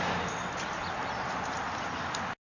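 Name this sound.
outdoor ambience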